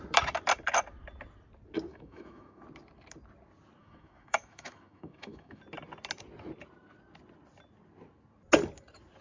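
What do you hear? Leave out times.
Irregular metallic clicks, clinks and knocks of a Stihl MS261C chainsaw's rim sprocket and clutch drum being handled and worked on with a tool.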